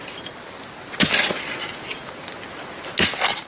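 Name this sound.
digging pole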